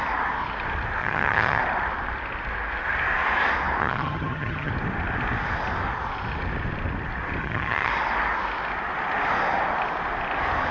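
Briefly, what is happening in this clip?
Wind buffeting a bicycle-mounted camera's microphone over the rumble of road riding.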